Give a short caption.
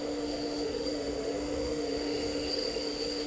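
Radio-controlled scale Liebherr 954 excavator model at work, its electric motors giving a steady whine with a thin high tone that wavers in pitch as the machine moves.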